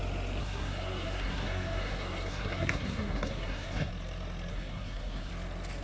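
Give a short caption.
Diesel tractor engine running steadily at low revs.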